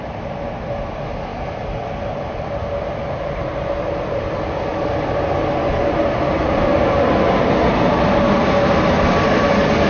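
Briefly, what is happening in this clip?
Rc6 electric locomotive hauling a passenger train approaching and rolling past along a platform, its rumble growing steadily louder, with a steady whine that strengthens as it nears.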